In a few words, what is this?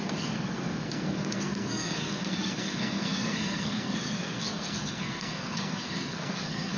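ambience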